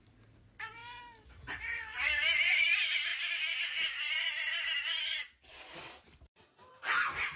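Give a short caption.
Domestic cat yowling.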